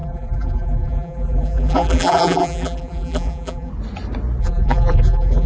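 A Torx screw being started by hand into plastic steering-column trim: faint clicks and scraping of the bit and fingers, with one short, louder scraping rustle about two seconds in.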